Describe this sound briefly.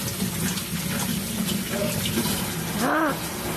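Kitchen tap running water into a plastic bottle in a stainless steel sink as the bottle is rinsed out.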